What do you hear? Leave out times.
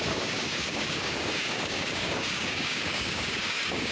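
Waterfall in flood after heavy rain: a loud, steady rush of muddy water pouring over the falls and churning through the rapids below, with uneven low rumbling throughout.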